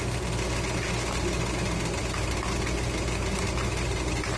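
A steady low hum, with a few faint clicks of a spoon against a small bowl as garlic butter is stirred.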